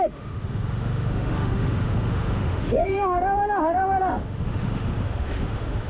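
Benelli TRK 502's parallel-twin engine running steadily as the motorcycle rides along at low speed, heard from the rider's helmet camera. About two and a half seconds in, a voice gives a drawn-out shout for a second and a half.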